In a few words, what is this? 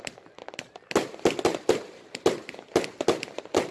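fireworks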